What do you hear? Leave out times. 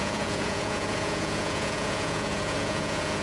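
1977 John Deere 690B excavator's six-cylinder turbo diesel running steadily as the machine swings and works its boom. It is a loud, even drone with a strong low hum.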